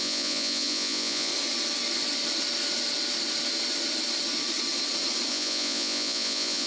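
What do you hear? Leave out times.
Neuero grain blower (pneumatic grain conveyor), its 7.5 kW electric motor and fan running steadily: a loud, even rush of air with a steady whine.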